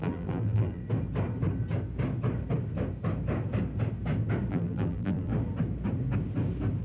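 Steam locomotive running, with a steady rapid beat of about four to five strokes a second over a low rumble.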